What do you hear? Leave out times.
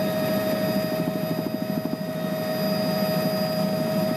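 Steady drone of a small aircraft in flight heard from inside the cabin: engine and blade noise with a fast pulsing beat low down and a steady whine above it.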